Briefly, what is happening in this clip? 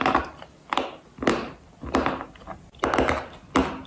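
Close-miked chewing of dry, crispy clay.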